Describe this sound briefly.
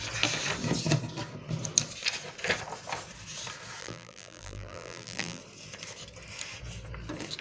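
A sheet of lined notebook paper being handled and folded: irregular rustling, with crisp crackles as creases are pressed flat by hand.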